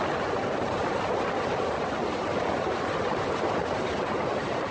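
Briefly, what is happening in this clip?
Historic electric-hauled train running at speed, its wheels rolling over the rails in a steady loud rumble, heard from an open window beside the locomotive.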